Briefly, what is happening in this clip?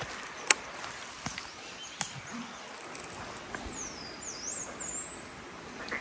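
Outdoor ambience with a steady background hiss, broken by scattered sharp clicks and knocks.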